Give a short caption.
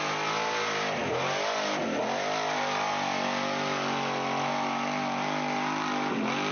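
Lifted mud trucks' engines revving hard as the trucks plough through deep water, the revs rising and falling.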